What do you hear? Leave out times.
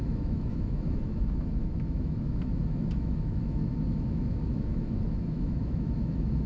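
Airbus A320 cabin noise while taxiing: a steady low rumble from the idling engines and airframe, with a thin steady whine above it.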